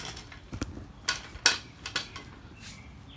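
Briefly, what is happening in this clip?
A floor jack being moved across a concrete floor.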